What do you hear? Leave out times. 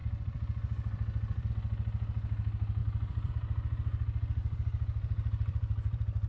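ATV (four-wheeler) engine running steadily at a constant low speed, close by, with an even pulsing beat.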